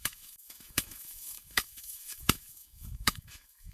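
A wooden-handled tool striking the hard, icy snow of an old igloo wall, five sharp hits about one every three-quarters of a second, with crunching of the snow between them.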